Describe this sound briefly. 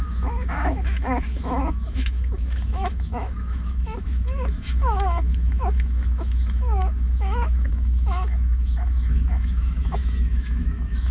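Newborn Afghan hound puppies squeaking and whimpering as they nurse.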